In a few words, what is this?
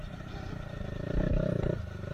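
dirt bike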